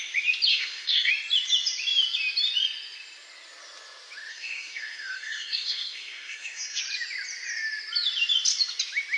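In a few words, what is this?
songbird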